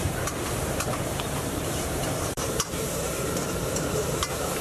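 Long steel ladle stirring Maggi noodles in a large metal pot of simmering masala broth, with occasional clicks of the ladle against the pot over a steady sizzling hiss.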